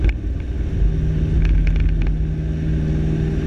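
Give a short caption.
Single-engine light aircraft's piston engine and propeller heard from inside the cockpit.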